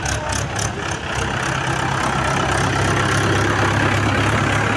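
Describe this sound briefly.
Farm tractor's diesel engine running steadily at low speed while pulling a loaded trailer.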